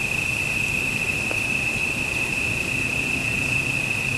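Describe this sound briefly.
Crickets trilling in one steady, unbroken high tone.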